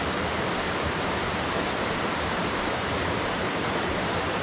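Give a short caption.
Steady rush of flowing river water.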